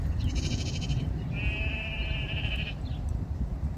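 A sheep bleats once, a wavering call of about a second and a half, shortly after a briefer, higher fluttering call. A steady low rumble lies under both.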